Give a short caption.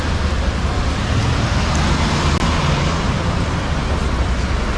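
Traffic on a busy city street: a steady mix of vehicle engines and tyre noise, with a low engine hum that swells and fades as vehicles pass.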